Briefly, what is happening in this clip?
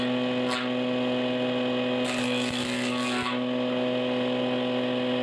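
Combination jointer and table-saw woodworking machine running with a steady electric hum.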